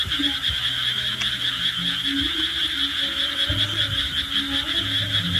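Frogs calling in a night chorus: scattered low held croaks come and go over a steady high-pitched trill.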